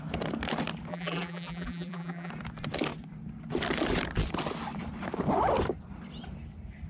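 Plastic soft-bait packet crinkling and rustling as it is handled in a float tube's side pocket and opened by hand, with a sharp click about two and a half seconds in.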